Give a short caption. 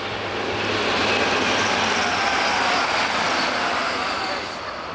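Passenger train passing at speed.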